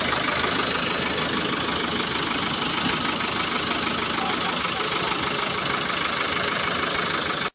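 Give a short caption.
Sonalika DI 60 tractor's diesel engine running steadily under load, driving a tractor-mounted Vikas mini combine harvester's belts, pulleys and threshing machinery as it harvests.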